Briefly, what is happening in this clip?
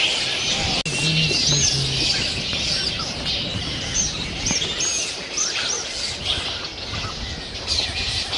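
Flying fox colony calling: a dense, steady chatter of high-pitched squeals and chirps from the roosting bats.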